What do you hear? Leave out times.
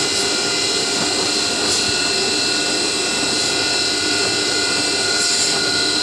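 Industrial sewing machine's motor humming steadily while it is not stitching.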